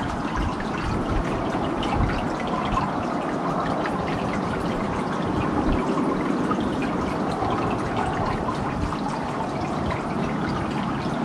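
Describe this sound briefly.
Small tiered garden fountain trickling and splashing steadily.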